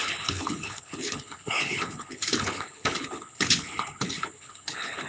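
Footsteps on wooden deck boards: a series of irregular knocks, about one or two a second, the sharpest right at the start.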